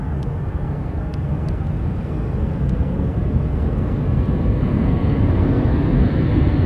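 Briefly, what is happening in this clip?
B-52 Stratofortress's eight TF33 turbofan jet engines at takeoff power, a rumble that grows steadily louder as the bomber rolls, lifts off and climbs out overhead.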